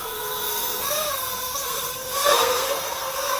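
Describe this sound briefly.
Small quadcopter's 2400kv brushless motors and propellers whining in flight, the pitch rising and falling with throttle.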